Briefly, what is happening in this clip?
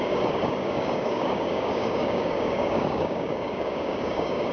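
Yamaha XT1200Z Super Tenere's 1200 cc parallel-twin engine running steadily at cruise, mixed with wind and road noise. It is heard through a microphone inside the rider's helmet.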